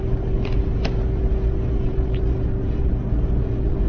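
Steady low background rumble with a faint steady hum above it and two or three light clicks.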